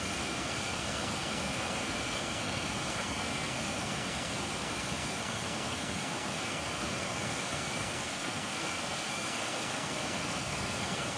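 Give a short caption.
Shallow mountain creek rushing over rocks: a steady, even rush of water.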